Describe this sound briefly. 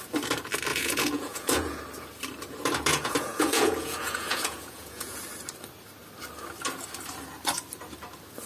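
Handling noise as plastic zip ties are threaded through a computer motherboard's cooler mounting holes: irregular clicks, taps and rustles of plastic against the circuit board.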